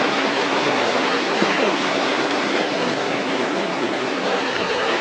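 Rushing creek water, a steady even rush.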